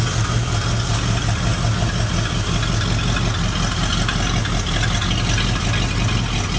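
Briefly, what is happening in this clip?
1970 Ford Mustang Mach 1's 351 V8 idling steadily through its original exhaust.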